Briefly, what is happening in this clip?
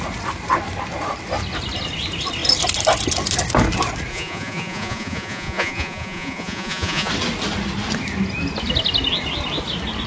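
A Shar Pei puppy and an adult Shar Pei play-fighting: irregular scuffles and taps, with dog panting and small dog noises.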